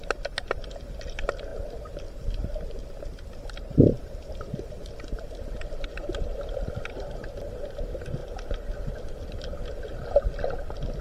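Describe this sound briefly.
Underwater sound picked up by a submerged camera.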